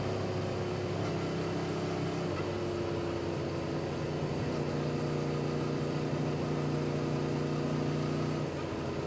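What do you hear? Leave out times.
Yamaha MT-10's crossplane inline-four running low.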